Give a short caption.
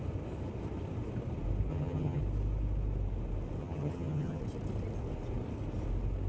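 Steady low rumble of a vehicle driving over a snow-covered track, heard from inside the cab.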